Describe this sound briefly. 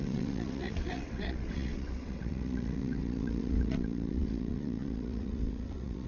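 Low, steady rumble of a car's engine and tyres heard from inside the cabin while driving slowly.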